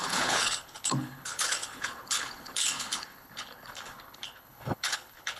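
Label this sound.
handcycle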